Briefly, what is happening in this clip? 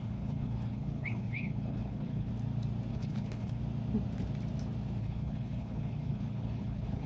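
A steady low hum.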